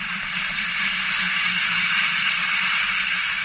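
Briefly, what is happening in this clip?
Single-speed bicycle riding along a trail, picked up by a camera mounted on the top tube.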